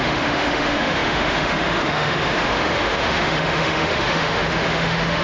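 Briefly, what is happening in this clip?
Lionel O gauge model train running on the layout's track, a steady rolling rumble and rush of noise.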